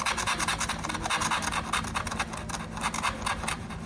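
A plastic scratcher tool scraping the coating off a paper lottery scratch-off ticket in quick back-and-forth strokes, several a second, thinning out near the end.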